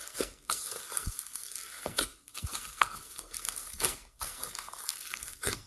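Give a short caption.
Glossy slime being squeezed, folded and stirred by hand with foam beads mixed through it: a steady run of irregular wet crackles, clicks and squelches.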